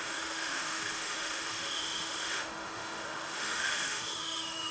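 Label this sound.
hot air station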